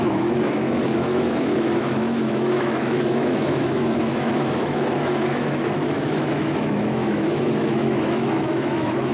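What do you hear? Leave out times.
A pack of dirt late model race cars' V8 engines running hard around a dirt oval, a loud continuous engine noise whose pitch wavers as the cars go through the turns.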